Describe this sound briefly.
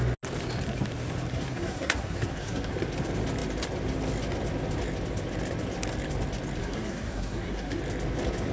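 Land Rover 4x4 driving along a rough green lane: a steady engine drone with knocks and rattles from the bumpy track.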